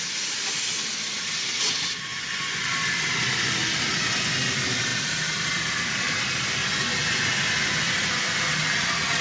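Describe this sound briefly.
Metal belt sanding machine running, its abrasive belt grinding a perforated metal plate: a steady hiss with regular pulses.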